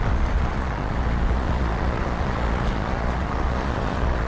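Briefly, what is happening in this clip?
Steady rumble of traffic on the adjacent Shore (Belt) Parkway, an even wash of road noise with no single vehicle standing out.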